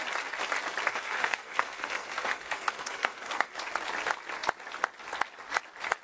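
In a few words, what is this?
applause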